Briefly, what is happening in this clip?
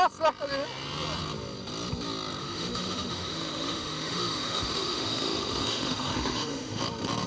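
Trail motorcycle engine revving again and again under load while the bike is stuck in a deep muddy rut, its pitch rising and falling as the rear wheel spins.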